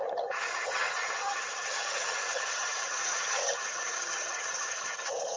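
Radio-controlled excavator's small electric motors and gearboxes whining as the boom lifts and the arm swings a bucket of dirt. The note shifts a few times as one movement gives way to the next.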